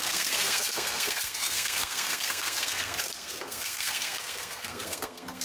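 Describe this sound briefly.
Wooden planks being crushed and torn apart in a shredder with crankshaft rotors: continuous dense cracking and splintering of wood, with brief lulls between pieces.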